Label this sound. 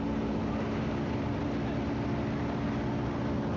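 car engine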